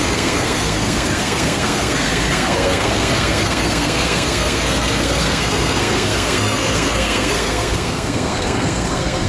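Steady indoor ambience of a large retail store: an even wash of noise like running water, with faint voices in the background.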